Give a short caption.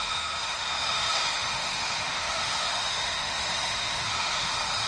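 Lockheed Martin F-35A Lightning II's single Pratt & Whitney F135 turbofan idling: a steady, loud rush of jet noise with a high whine held at fixed pitches.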